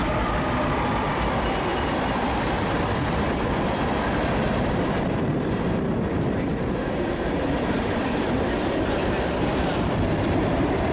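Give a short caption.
Norfolk Southern freight train passing close by.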